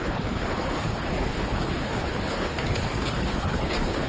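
A glazed fried apple pie being broken open by hand, its sugar glaze and crust giving a few faint crackles in the second half and a sharper one near the end, over a steady hiss.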